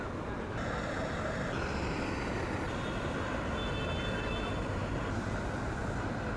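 Steady roadside street and traffic noise.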